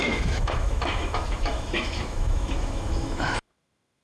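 A metal engine part, a round seal housing, set down with a sharp clank in a metal toolbox drawer among other removed engine parts, followed by lighter clicks and knocks of parts being handled. The sound cuts off abruptly near the end.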